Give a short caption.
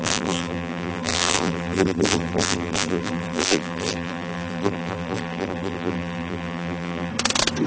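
Irregular clicks, clinks and knocks of a hand tool and metal pipe fittings being worked by hand, with a steady low hum underneath.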